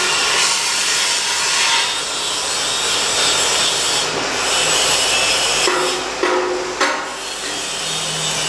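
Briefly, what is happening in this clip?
Steady, loud rasping of metal grinding.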